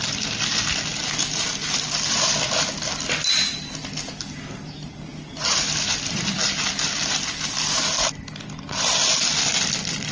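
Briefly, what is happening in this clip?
Disposable plastic glove crinkling in repeated bursts as a hand kneads raw chicken thighs in soy sauce marinade in a stainless steel bowl.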